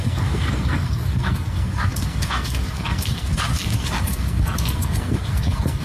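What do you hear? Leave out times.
Hoofbeats of a horse cantering on a sand arena: a quick, uneven run of soft footfalls over a steady low rumble.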